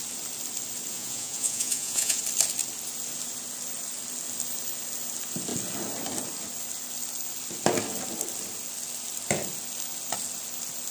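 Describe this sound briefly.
A pan of green beans, soy mince and onion frying with a steady sizzle.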